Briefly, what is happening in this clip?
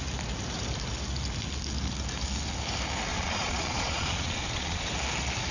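Food sizzling on the hot top plate of a small wood-burning camp stove, with the fire burning and a few sharp pops; a steady low rumble runs underneath.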